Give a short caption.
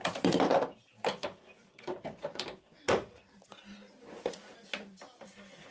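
Irregular clicks and knocks of plastic plumbing parts being handled and pushed into place while a shower waste valve and hose are fitted.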